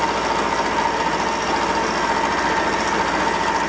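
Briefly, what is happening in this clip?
Vertical milling machine running an end mill through mild steel: the motor and spindle run steadily under the noise of the cut.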